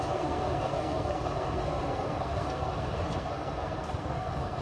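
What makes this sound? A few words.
diesel locomotive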